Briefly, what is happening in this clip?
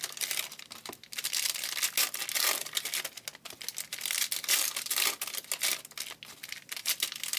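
Foil wrappers of 2023 Panini Prizm NFL Hobby packs crinkling and tearing as the packs are ripped open by hand. The crackle comes in irregular spells, with a couple of short pauses.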